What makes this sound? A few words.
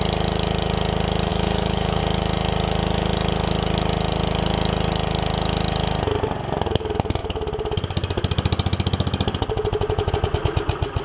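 tractor engine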